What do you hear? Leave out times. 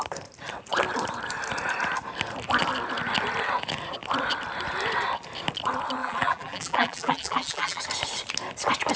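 Close-miked ASMR whispering with no clear words, mixed with a dense rustling from fast hand movements right by the microphone.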